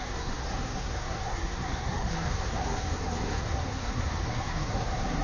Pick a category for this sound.
Soundscapes > Nature